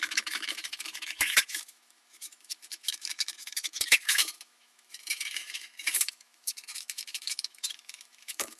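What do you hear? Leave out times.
A metal scribe scratching along sheet metal as lines are traced around a sheet-metal pattern, with scattered clicks and taps of the metal being handled.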